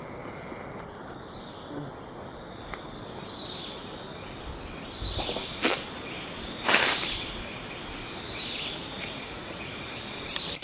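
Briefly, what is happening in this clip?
Steady high-pitched drone of tropical forest insects.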